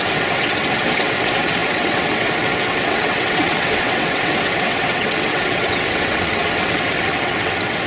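Steady rushing of river water flowing among boulders.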